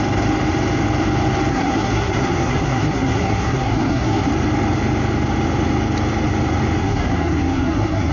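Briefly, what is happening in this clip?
Diesel engines of a combine harvester and tractor running steadily in the field, a continuous low mechanical hum with no breaks.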